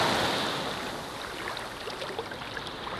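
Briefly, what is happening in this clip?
Ocean waves washing onto a beach.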